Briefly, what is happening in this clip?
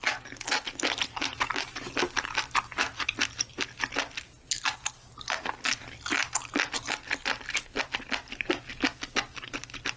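Close-miked chewing of black flying fish roe: a dense run of tiny sharp pops and clicks as the eggs burst between the teeth.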